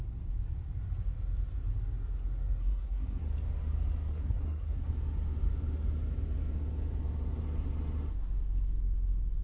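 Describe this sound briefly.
Heavy 3.2-tonne camper van's engine droning low in first gear, heard from inside the cab, holding the vehicle back on a steep mountain-pass descent, with road rumble underneath.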